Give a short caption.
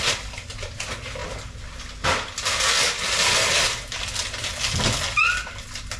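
Plastic shopping bags rustling and crinkling as groceries are unpacked.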